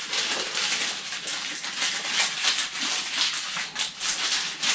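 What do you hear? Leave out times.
Clear plastic packaging being handled and pulled off a foam model part, crinkling and rustling in a dense run of small crackles.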